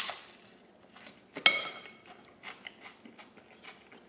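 A crunchy bite into a beer-battered, deep-fried fillet, followed by chewing with small crunches. About one and a half seconds in there is a single sharp clink with a brief ring.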